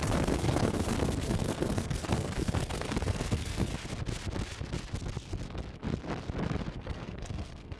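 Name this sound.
wind noise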